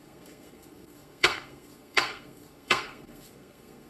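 Three sharp, evenly spaced strikes about three-quarters of a second apart, each ringing off briefly.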